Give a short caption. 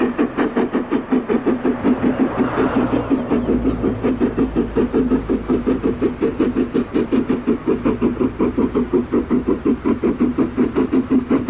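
BR Standard Class 4 4-6-0 No. 75069, a two-cylinder steam locomotive with a double chimney, working a train under steam: a steady run of rapid, even exhaust beats.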